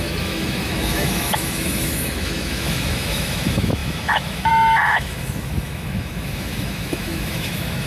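Loaded autorack freight cars rolling slowly past, a steady low rumble of wheels on rail, with a knock about three and a half seconds in.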